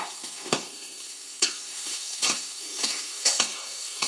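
Chopped onions and garlic sizzling in olive oil in a hot stainless steel pan, the pan heated a little too hot. A spatula scrapes and clicks against the pan as the vegetables are stirred, in an irregular run of sharp strokes about every half second.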